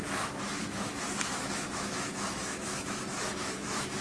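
Handwriting: short scratching strokes of a pen or chalk on a writing surface, a few a second at an uneven pace, over a steady low hum.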